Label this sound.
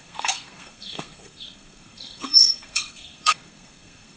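pouring water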